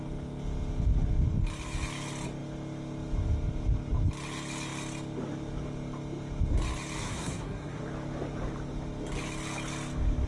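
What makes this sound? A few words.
fishing reel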